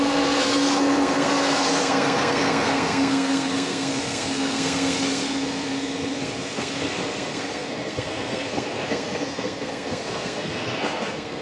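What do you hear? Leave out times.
EH500 electric freight locomotive passing while hauling a container train.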